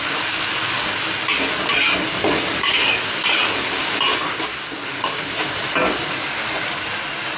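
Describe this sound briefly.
Chili sambal paste sizzling in oil in a wok as it is fried down until cooked, stirred with a metal spatula.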